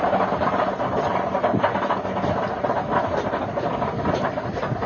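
An engine running steadily, with a few light knocks now and then.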